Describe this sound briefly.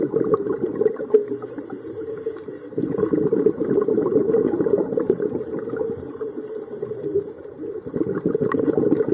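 Scuba diver's regulator breathing underwater.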